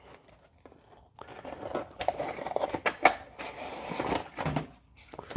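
Plastic bag and paper packaging crinkling and rustling as they are handled, starting about a second in and dying away about four and a half seconds in, with a few small clicks.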